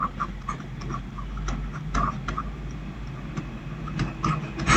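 A stylus tapping and scratching on a tablet screen during handwriting: a string of faint, irregular light ticks, a little louder near the end.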